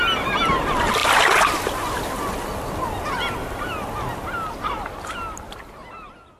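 Birds calling in short, repeated hooked cries over a steady hiss, with a brief louder rush of noise about one and a half seconds in; the sound fades out near the end.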